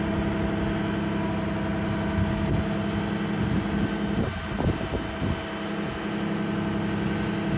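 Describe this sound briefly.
Freightliner M2 bucket truck's diesel engine running steadily at an even, unchanging pitch while it powers the hydraulics of the raised Altec aerial boom.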